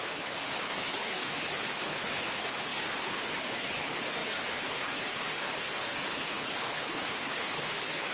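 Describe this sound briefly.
Steady rain falling through the foliage of trees.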